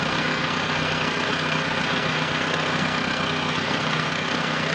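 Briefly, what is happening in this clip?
Tractor engine running at idle, a steady low drone whose note changes abruptly at several points.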